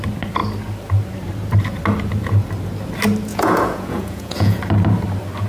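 Handling noise while soldering wires to a circuit board: a handful of light clicks and taps from the soldering iron, solder and wires, one with a brief scrape, over a faint steady low hum.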